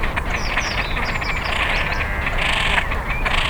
Soundscapes > Nature
AMBBird Great crested grebes nesting and many other birds, in the reeds by a forest, Lindesnäs, Sweden
Recorded 10:10 09/05/25 Along the shore there’s maybe 20 nests made of old reed. Grebes sit in them and swim around, making different noises. However there’s about 10 different other birds heard less prominently in the recording, (including blue tits, different gulls, coots, reed buntings, starlings, geese, blackcaps, and chiffchaffs). In the beginning a train passes and a person walks past in a call, otherwise nothing but birds. Zoom H5 recorder, track length cut otherwise unedited.
Ambience, Black-headed, Bunting, Crested, Forest, Grebe, Gull, Karlskrona, Morning, Nesting, Reeds, Seagull, Sweden, Water